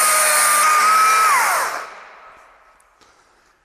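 Stihl MSA 220 C battery chainsaw running at full speed with its bar in a timber beam, then released about one and a half seconds in, its pitch falling as the motor and chain wind down.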